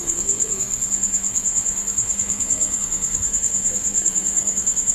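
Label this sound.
insect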